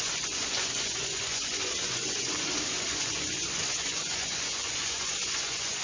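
Onion, okra and tomato pieces sizzling in a little oil in a stainless steel kadai over medium heat: a soft, steady frying hiss.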